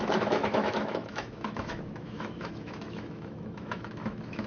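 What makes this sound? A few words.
plastic container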